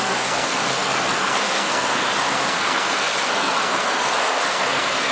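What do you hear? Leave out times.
Turboprop engines and propellers of military transport aircraft taxiing: a loud, steady engine and propeller noise.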